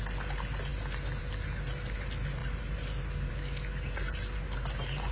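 Golden snub-nosed monkey chewing a piece of fruit: faint scattered clicks over a steady low rumble.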